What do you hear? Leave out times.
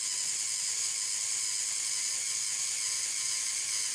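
LEGO Mindstorms NXT servo motors and plastic gear trains whirring steadily as the stair-climbing robot lifts its front track unit.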